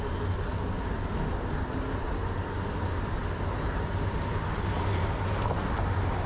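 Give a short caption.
City road traffic rumbling steadily.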